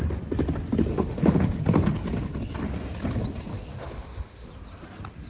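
A horse's hooves clip-clopping in quick, uneven beats, loudest about one to two seconds in and then fading as the horse moves off.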